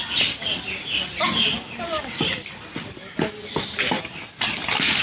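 Birds chirping repeatedly, with faint voices of people talking, and a single sharp knock near the end.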